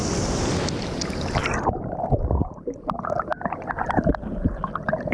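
Wind buffeting the microphone over the sound of surf. About two seconds in, the wind noise drops away suddenly, leaving a string of small clicks and knocks.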